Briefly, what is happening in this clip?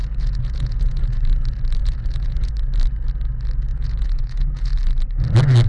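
BMW K1100LT motorcycle's inline-four engine running steadily at low speed, a constant low drone.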